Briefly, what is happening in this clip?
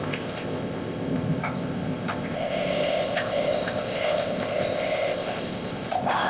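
LG intellowasher 5 kg front-loading washing machine running its wash, the drum turning the load.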